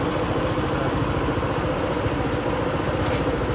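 Steady low rumble of a vehicle engine running, with a few faint high chirps about two and a half to three and a half seconds in.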